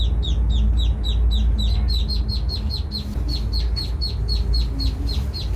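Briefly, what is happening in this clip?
Ducklings peeping.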